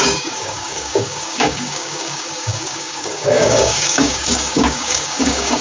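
A spoon stirring and scraping thick spinach and sweet-corn saag in a nonstick kadai, with small knocks against the pan, starting about halfway through. Before that the saag simmers quietly, after a sharp clank at the start.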